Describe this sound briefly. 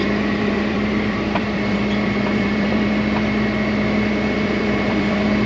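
Tractor engine running, heard from inside the cab.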